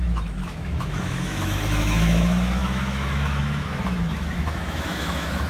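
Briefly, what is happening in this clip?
A motor vehicle's engine passes close by.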